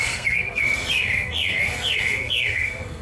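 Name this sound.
bird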